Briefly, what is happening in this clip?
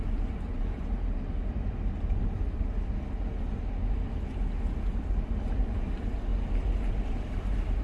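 Steady low engine rumble with wind buffeting the microphone, heard from a boat running on the water.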